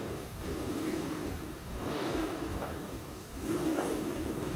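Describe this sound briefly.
A person breathing heavily close to the microphone.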